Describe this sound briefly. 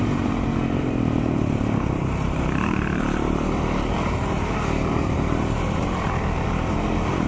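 Single-cylinder four-stroke KTM dirt bike engine heard from on board while riding, its revs rising and falling over and over with the throttle.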